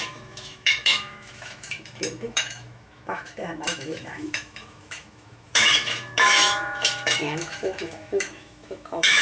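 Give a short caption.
A metal spoon scraping and clanking against a metal wok while fried crabs are scooped out, in several bursts.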